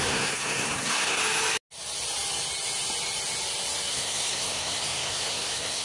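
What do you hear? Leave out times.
Angle grinder with a cut-off disc cutting through galvanized steel tube, a steady hissing grind.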